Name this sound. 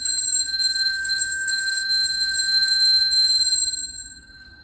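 altar bell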